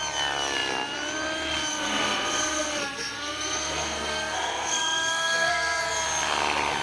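Engine of a small aircraft making fast low passes. Its pitch drops as it goes by, about half a second in and again about two and a half seconds in.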